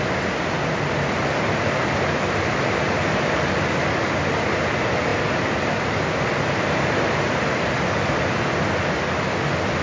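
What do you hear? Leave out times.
Heavy, constant rain falling, heard as a steady, even hiss with no breaks.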